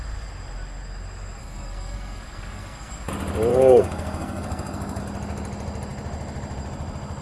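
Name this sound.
motor grader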